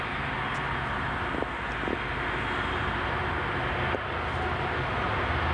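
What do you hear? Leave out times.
Union Pacific diesel-electric freight locomotives, three at the head of the train, running through and out of a tunnel: a steady low engine rumble that slowly grows louder as they approach.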